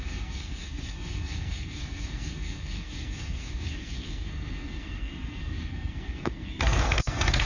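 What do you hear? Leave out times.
Small birds chirping in two short runs of quick, high, falling chirps over a low steady rumble.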